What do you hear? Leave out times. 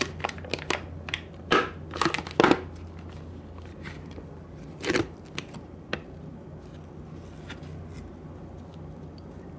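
Clear plastic clamshell packaging of a new CPU being peeled open by hand: irregular crinkling and crackling of thin plastic and its paper backing.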